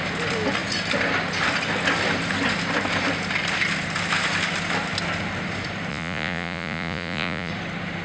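Long-reach demolition excavator's diesel engine running steadily while its hydraulic crusher jaws bite into the building's concrete frame, with irregular cracking and crunching of concrete and falling rubble.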